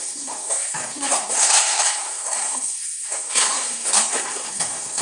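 Dishes and cutlery being handled, clinking and clattering irregularly, with the loudest clatters about one and a half seconds in and about four seconds in.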